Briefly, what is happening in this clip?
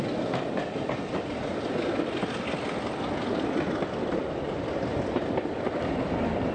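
Diesel-hauled train running on the line, wheels clattering over the rails.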